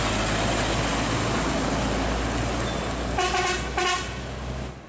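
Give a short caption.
Heavy-truck air horns blowing.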